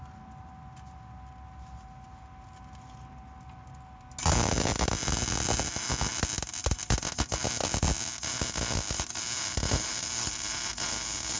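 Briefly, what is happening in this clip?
MIG welding arc crackling and sizzling against a rusted steel truck frame in two long runs.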